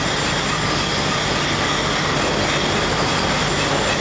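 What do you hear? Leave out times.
Beer bottling line running: steady machine noise of glass bottles rattling and clattering along the conveyors, over a constant low hum.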